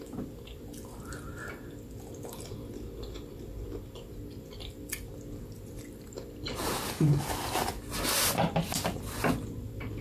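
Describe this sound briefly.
A person chewing food close to the microphone: soft wet chewing and mouth clicks.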